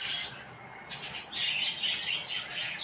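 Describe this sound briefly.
A colony of budgerigars chirping and chattering, with many high calls overlapping in waves that rise and fall.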